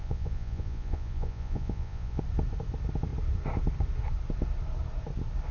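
Wind rumbling on the camera's microphone, with many faint, irregular clicks throughout.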